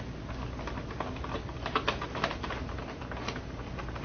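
Hand screwdriver turning a machine screw through a tubular steel side rail into a plastic housing: a faint run of small irregular clicks and creaks, busiest and loudest about two seconds in.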